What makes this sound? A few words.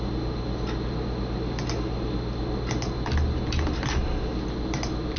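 computer keyboard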